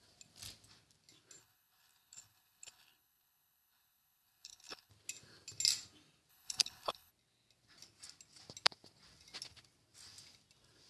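Plastic beads clicking and rattling lightly as they are picked up on a needle and threaded, in irregular small clicks with a few sharper ticks, the sharpest about eight and a half seconds in.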